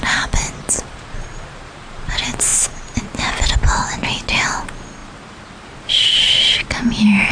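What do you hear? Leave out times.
A woman whispering in short phrases separated by pauses.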